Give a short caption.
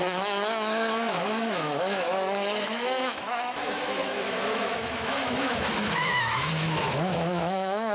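Rally car engines revving hard as the cars go through a right-hand junction one after another, the engine note dropping under braking and climbing again with each gear as they pull away.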